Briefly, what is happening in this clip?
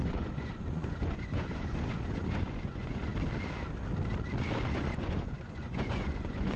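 Wind buffeting and rushing over a GoPro Hero Session mounted on the windshield of a moving car, with road rumble beneath and a thin steady whistle. The whistle comes from the camera sitting too close to the upper edge of the windshield.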